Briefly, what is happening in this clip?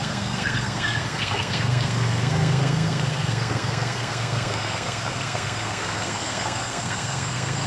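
Muddy, swollen river flowing fast: a steady wash of moving water.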